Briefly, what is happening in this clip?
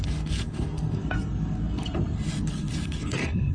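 Heavy steel cleaver chopping lemongrass and fresh turmeric on a thick round wooden chopping block.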